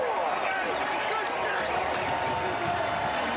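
Stadium crowd cheering and shouting just after a touchdown: a steady mass of many voices at once.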